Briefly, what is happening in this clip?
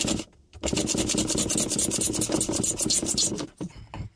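Backsaw cutting through a thin beech strip by hand. A few short, uneven strokes start the cut.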